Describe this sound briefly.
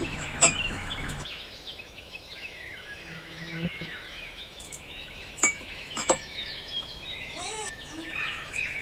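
Fresh dill being stuffed by hand into small glass jars: faint rustling of the stems, with a few sharp clinks against the glass.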